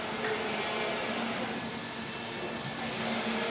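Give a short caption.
Scorpion 5100 wide-format inkjet printer with Konica 1024 print heads running as it prints.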